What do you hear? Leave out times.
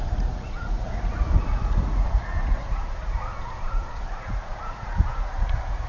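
A pack of hounds baying faintly in the distance, while the trial dogs run.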